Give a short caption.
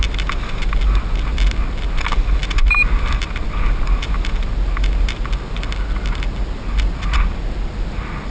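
Paragliding harness and gear being handled: irregular light metallic clinks and rustles.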